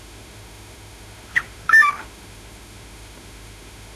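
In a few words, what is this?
big cat, eagle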